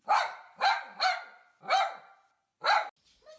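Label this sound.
dog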